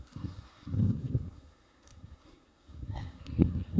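Wind buffeting the microphone in irregular low rumbles: one gust about a second in, a lull, then stronger gusts near the end.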